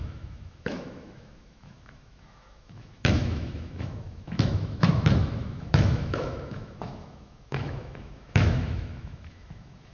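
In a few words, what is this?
basketball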